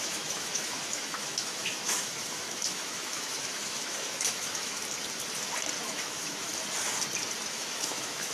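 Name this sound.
birds, wood fire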